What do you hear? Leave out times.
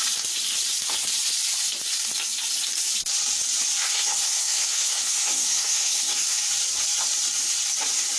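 Chunks of onion sizzling steadily in hot oil in a nonstick kadai, stirred with a wooden spatula that knocks and scrapes against the pan now and then.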